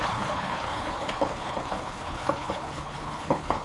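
Light clicks and taps of metal motorcycle engine parts handled by gloved hands while a transmission cover is worked loose, with several quick clicks near the end.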